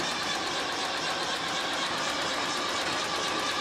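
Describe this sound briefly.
Diesel engine of an International BTD6 crawler tractor turning over steadily with an even rhythm as it is started after six years standing, its exhaust smoking.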